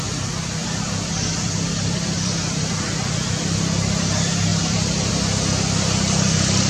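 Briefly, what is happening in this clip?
A motor vehicle's engine humming steadily and growing louder.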